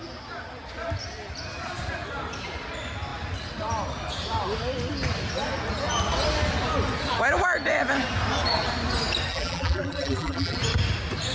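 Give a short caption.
Basketball game in a large, echoing gym: a ball bouncing on the hardwood floor over steady crowd chatter.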